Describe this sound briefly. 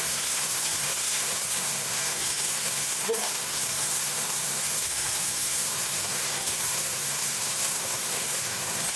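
Steady whoosh of a running fan mixed with a veal chop sizzling on a Severin steak board's grate at very high heat.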